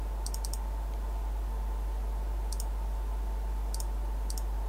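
A few faint computer mouse clicks: a quick cluster of three about half a second in, then single clicks spread through the rest. A faint steady electrical hum lies under them.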